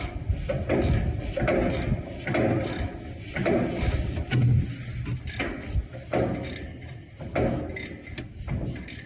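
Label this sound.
ratchet wrench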